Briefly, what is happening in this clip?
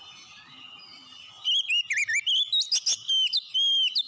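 Oriental magpie-robin (kacer) singing.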